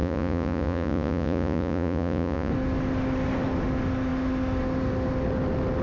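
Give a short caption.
Suzuki Hayabusa's inline-four engine running at highway cruise under heavy wind rush.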